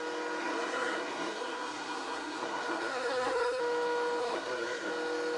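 DeWalt DW735 thickness planer running, with the shop dust collector sucking through its hose: a steady machine whine of several held tones over a rushing noise, swelling slightly about three and a half seconds in.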